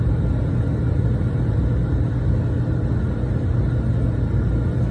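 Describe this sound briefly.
Pressure washer running steadily, a constant low drone with no change in speed.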